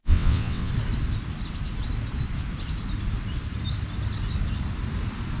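Open-air ambience: faint, high bird chirps scattered over a steady low rumble, after a split second of silence at the start.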